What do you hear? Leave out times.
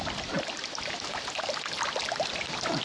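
Water trickling and splashing down a garden pond's rock waterfall: a steady trickle dotted with many small drips and plops.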